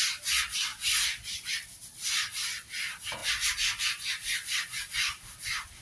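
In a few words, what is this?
scrub brush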